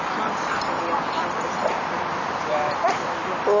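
Steady outdoor background hiss with a few faint, short dog yips and whines in the last second or so.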